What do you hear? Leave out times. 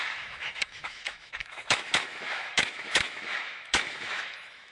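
Rapid pistol fire from a race pistol with a red-dot sight.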